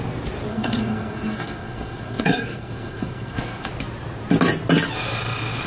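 Shaved ice being scooped from a stainless steel bowl with a plastic scoop and packed into a paper cup: light scraping and small clinks. There is one sharp knock about two and a half seconds in and a quick double knock about four and a half seconds in.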